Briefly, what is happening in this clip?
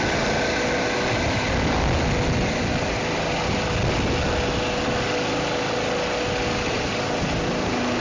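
Eurocopter EC135 P2 twin-turbine helicopter lifting off and climbing away.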